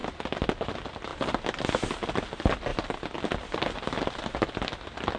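Rain falling on a heavy-duty WW2 British Army officer's canvas tent, heard from inside: a dense, steady patter of drops. The thick canvas keeps it from sounding heavy.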